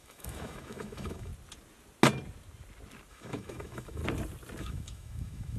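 Poly-bed dump cart being emptied and righted: its tipped bed drops back onto the frame with one sharp clunk about two seconds in, then the empty cart rattles and rumbles as it is pulled over rough dirt and gravel, with footsteps.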